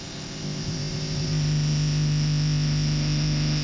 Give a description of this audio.
After recording the sound of the photobooth I decided to explore the secret sonorities of the electromagnetic waves moving inside this very small place. Recorded inside the booth with EDIROL R-09 and telephone pickup.